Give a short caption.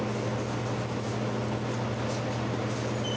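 Steady low machine hum running without change.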